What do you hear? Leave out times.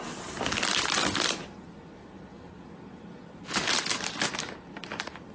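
Cardboard box crinkling and scraping as a husky moves around inside it, in several short bouts with pauses between.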